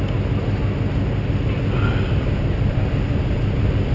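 Pickup truck engine running with a steady low rumble, heard from the truck bed, with some wind on the microphone.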